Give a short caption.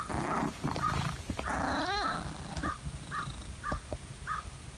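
Ragdoll cat purring with a squeaky purr: a steady low purr.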